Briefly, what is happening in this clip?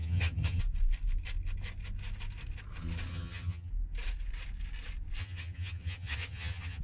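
Steady low rumble of a car driving, heard from inside the cabin, with rapid scraping and rubbing noises close to the microphone throughout.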